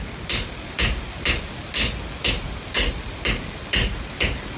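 A pair of wooden drumsticks tapping a steady, even quaver rhythm, about two taps a second.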